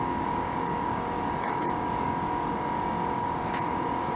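A steady high-pitched hum, like an electrical whine, with a few faint small clicks.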